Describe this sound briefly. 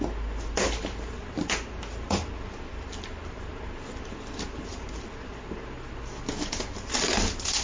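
A cardboard box and its polystyrene packing being unpacked by hand: plastic straps cut off, flaps pulled open and the foam block shifted.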